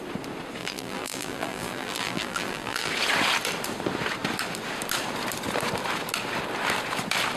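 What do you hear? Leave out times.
Small open wood campfire of sticks crackling and popping, with sharp irregular snaps scattered throughout.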